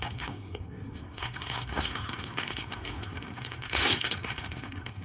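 A Pokémon TCG Brilliant Stars foil booster pack wrapper being torn open, crinkling with short rips, the loudest about three and a half seconds in.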